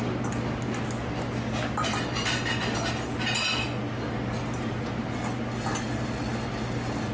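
Metal clinks and rattling from a stainless steel mixing bowl as Brussels sprouts are handled in it, with a sharp clink about two seconds in and a longer rattle about a second later. A steady kitchen ventilation hum runs underneath.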